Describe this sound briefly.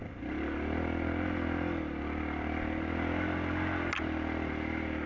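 Enduro motorcycle engine running under load on a dirt trail, its note rising and falling with the throttle and dipping briefly a few times. One sharp knock late on.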